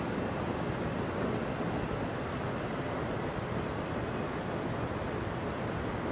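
Steady rush of air from a Trane air handler's indoor blower running at full speed.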